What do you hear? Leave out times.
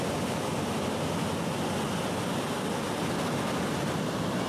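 Ocean surf from a hurricane swell: a steady rushing noise of waves breaking, shifting a little in character a few times.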